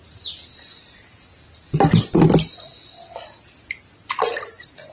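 Fish jumping out of a raised lift net and splashing into muddy water: two loud splashes about two seconds in and a smaller one near the end.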